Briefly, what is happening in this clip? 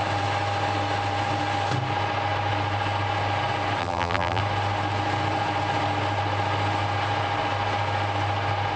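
Harrison L5 metalworking lathe running steadily while taking a turning pass along a bar, with a constant low hum and a steady high whine.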